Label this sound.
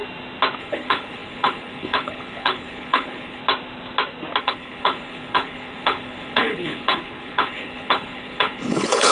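metronome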